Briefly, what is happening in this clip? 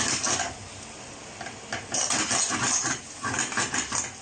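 A metal fork clinking and scraping against a stainless steel pan while spaghetti is stirred and tossed with olive oil, working it into a thick emulsion with the stock.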